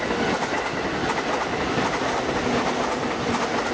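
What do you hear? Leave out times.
A JR East E531 series electric multiple-unit train passing at speed: a dense rumble of wheels on rail with a rapid run of clicks over the rail joints.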